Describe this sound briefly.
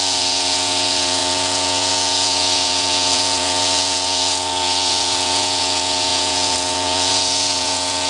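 Tabata 32 cc two-stroke backpack brush cutter running steadily at high speed, with the hiss of its eight-line nylon head cutting through tall, tough grass.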